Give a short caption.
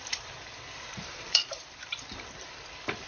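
Peppers sizzling and steaming in a cast-iron Dutch oven over charcoal as meat broth is poured in. The sizzle is broken by repeated sharp clinks of a metal spoon scraping against the pots.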